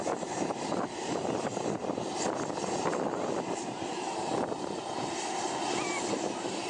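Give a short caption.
AgustaWestland Merlin (AW101) helicopter's three turboshaft engines and rotor running steadily.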